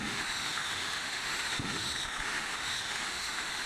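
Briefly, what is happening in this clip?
A row of ground fountain fireworks spraying sparks: a continuous dense crackling hiss with rapid small pops, and a high whistling tone that comes and goes throughout.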